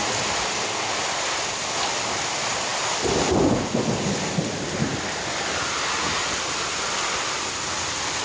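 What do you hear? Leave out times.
Heavy rain pouring down steadily.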